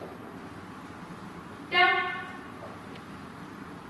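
A woman's voice saying one short, flat-pitched word about halfway through, a trainer's command to her dog.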